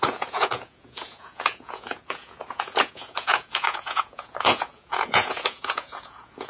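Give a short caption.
Red gift-wrapping paper crinkling and rustling in short, irregular crackles as hands pull at its folded, taped corners.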